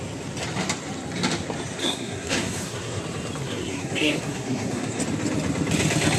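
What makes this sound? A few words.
backhoe loader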